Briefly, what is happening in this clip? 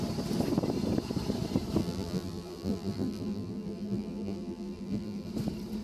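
Ford F-600's 370 cubic inch gasoline V8 idling steadily.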